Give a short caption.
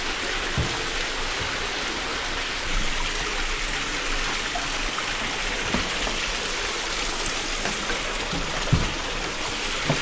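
Steady running water, with a few soft low knocks scattered through it.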